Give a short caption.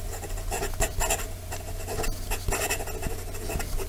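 Fountain pen with a fine Schmidt nib writing quickly in cursive on lined notebook paper: an irregular run of light nib scrapes and ticks as the strokes go down.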